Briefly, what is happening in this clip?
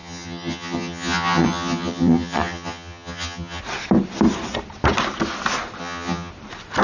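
Pages of a printed art book being turned and handled by hand: paper rustling and flapping in short, irregular bursts, with soft swipes and taps as the pages are pressed flat.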